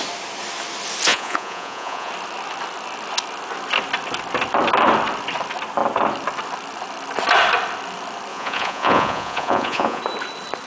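A sharp click about half a second in, then several short scuffing and rattling noises: the wooden-framed glass balcony doors being unlatched and pushed open.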